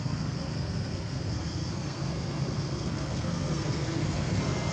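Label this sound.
vehicle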